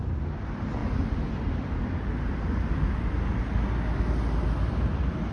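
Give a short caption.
Street traffic.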